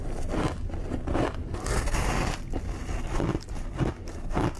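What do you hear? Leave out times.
Ice and freezer frost being bitten and chewed close to the microphone: a continuous run of hard, irregular crunches.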